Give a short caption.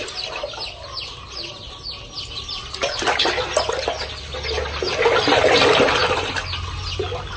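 A flock of ducklings peeping constantly while they paddle in shallow water in a metal basin.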